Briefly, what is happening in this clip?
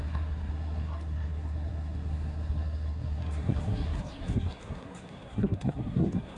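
Steady low rumble of city road traffic.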